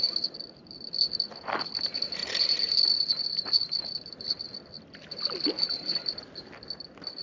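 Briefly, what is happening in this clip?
A spinning reel is cranked to bring in a small hooked bullhead catfish: a steady high whine with short breaks, mixed with scattered splashes and handling knocks at the water's edge.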